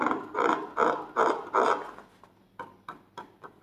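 Squeaks of a filled rubber balloon being rubbed and squeezed between two hands: five squeaks in a steady rhythm, about two and a half a second, ending about two seconds in. Then several light, quick taps of fingertips on the balloon.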